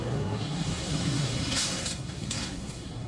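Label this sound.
hammer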